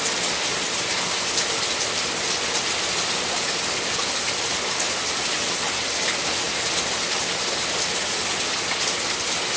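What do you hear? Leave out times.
Steady rain shower falling on trees and leaf-covered ground, an even hiss of raindrops that holds unchanged throughout.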